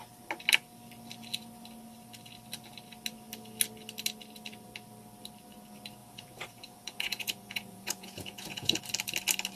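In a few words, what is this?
cordless drill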